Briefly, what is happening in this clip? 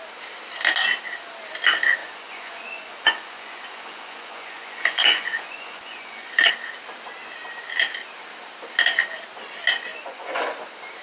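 A kitchen knife slicing onions on a ceramic plate.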